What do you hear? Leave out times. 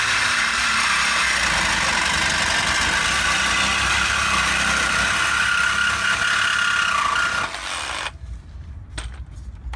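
Porter-Cable 20V cordless reciprocating saw with a Diablo bi-metal blade sawing through the exhaust pipe just ahead of a rusted-on catalytic converter.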